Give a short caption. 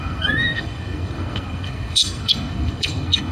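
Macaque calls.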